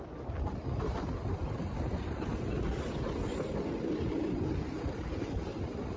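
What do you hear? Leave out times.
Wind buffeting a microphone held outside a moving Argo Parahyangan intercity passenger train, over the train's running noise.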